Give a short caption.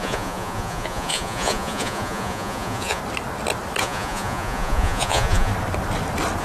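Folding knife whittling a wooden spoon blank: several short, sharp snicks as the blade slices shavings off the wood, spaced irregularly.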